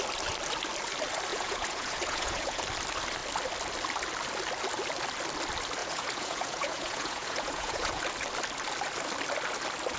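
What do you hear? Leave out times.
Mountain stream flowing: a steady rushing of water with small splashes scattered through it.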